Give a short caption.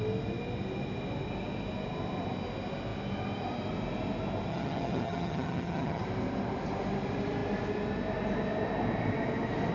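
Singapore MRT Circle Line train.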